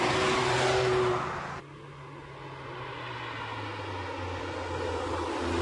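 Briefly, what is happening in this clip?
Mazda MX-5 roadster driving past, its engine and road noise swelling as it nears.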